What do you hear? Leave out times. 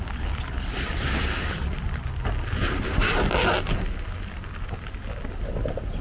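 Footsteps on a wet lane amid rainy outdoor ambience, with a low rumble underneath.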